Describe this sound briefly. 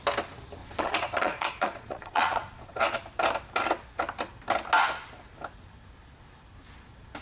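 Speaker wires and connectors being handled and fitted to terminals inside a wooden subwoofer enclosure: a run of irregular clicks, rattles and knocks.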